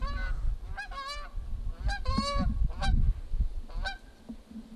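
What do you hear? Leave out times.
Geese honking again and again.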